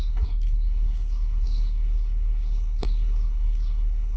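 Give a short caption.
Loud, steady deep bass notes played through 4-inch mini subwoofers in a car's trunk.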